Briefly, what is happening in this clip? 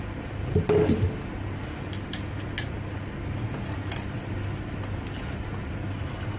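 Small metal scooter-suspension parts (brackets, bolts and spacers) clinking and knocking as they are handled.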